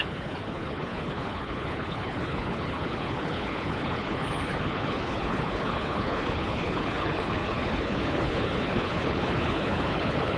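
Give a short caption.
Steady rushing background noise, slowly growing louder.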